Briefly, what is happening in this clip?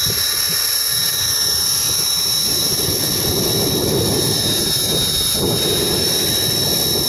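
Align T-Rex 450 electric RC helicopter flying low, its motor and rotor giving a steady high-pitched whine.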